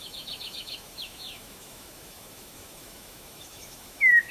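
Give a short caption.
Warbling white-eye singing.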